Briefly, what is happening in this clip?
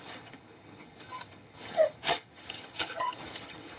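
Plastic clicks and handling noise as a phone is fitted into the clamp of an Insta360 Flow phone gimbal.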